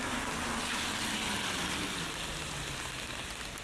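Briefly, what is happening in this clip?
Steady rain falling.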